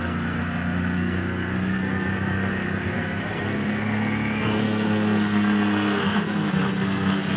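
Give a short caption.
Turbocharged diesel engine of a Case IH pro stock pulling tractor at full throttle, hauling a weight-transfer sled down the track.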